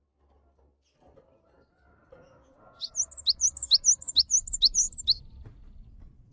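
Cinereous tit (gelatik batu) singing a fast, high, repeated two-note phrase, each an upward sweep followed by a higher note, about six times in just over two seconds, starting about three seconds in.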